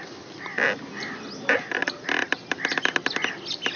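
Birds calling: a short arched note repeated about twice a second. A fast run of sharp clicks and crackles joins it in the middle.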